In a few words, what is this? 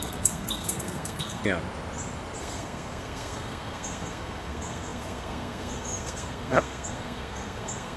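bird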